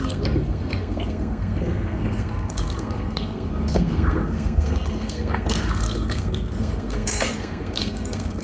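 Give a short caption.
Close-up eating sounds: wet chewing and lip-smacking as a person eats chicken with his hands, with irregular sharp clicks and smacks as the meat is torn apart.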